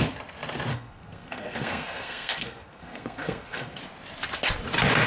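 Scattered metallic clicks and knocks as a motorcycle's rear axle is worked out of the wheel and swingarm, with two louder clanks close together near the end.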